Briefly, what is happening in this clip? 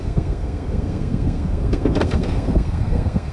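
Strong wind buffeting the microphone, a dense low rumble, with choppy water splashing around the boat.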